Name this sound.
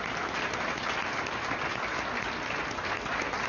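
applause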